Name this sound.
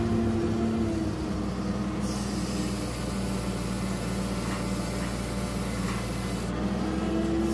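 forklift engine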